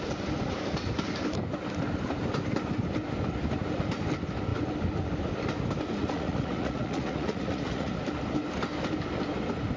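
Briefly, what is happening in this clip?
Moving railway carriages heard from an open window at speed: a steady, loud rumble of wheels running on the track, with frequent clicks and clickety-clack over the rail.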